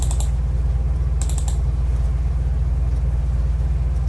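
Two quick bursts of computer mouse clicking, one near the start and one about one and a half seconds in, over a steady low hum.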